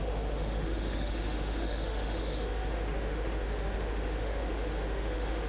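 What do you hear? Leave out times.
Scania 143M truck's V8 engine and road noise heard from inside the cab while driving on the road: a steady drone with a low rumble.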